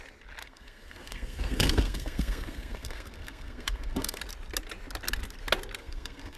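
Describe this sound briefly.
Knolly Fugitive mountain bike rattling over a rocky trail: tyres crunching on rock and dirt, with irregular clicks and knocks from the chain and frame.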